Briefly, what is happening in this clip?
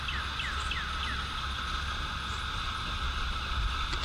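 Spring swamp chorus of frogs and birds.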